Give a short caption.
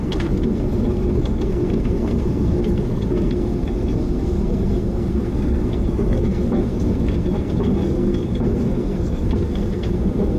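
Steady low rumble inside the passenger car of an electric suburban train running along the line, with wheels on the rails and a few faint clicks.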